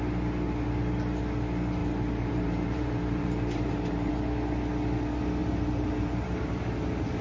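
MTR Tsuen Wan line M-Train electric multiple unit pulling out of a station and gathering speed, heard from inside the carriage: a steady low hum of the traction equipment with a held tone that cuts out about six seconds in.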